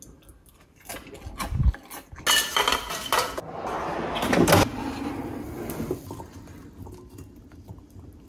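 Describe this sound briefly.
Handling a plastic bag of potatoes.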